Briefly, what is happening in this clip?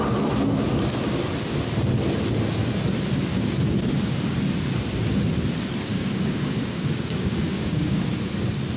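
Thunderstorm.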